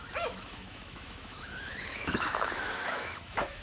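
Electric RC truggy's motor whining and rising steeply in pitch as it accelerates, over a dog whimpering and yelping, with a sharp knock near the end.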